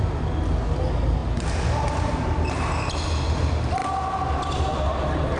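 Badminton play in a large hall: sharp strikes, about one a second and irregular, of rackets hitting the shuttlecock, with voices in the hall and a constant low rumble.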